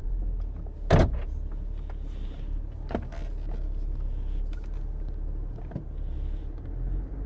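A 3.0 L Duramax inline-six diesel starting, heard from inside the cab. There is a loud burst about half a second in as it fires, then it idles with a steady low rumble.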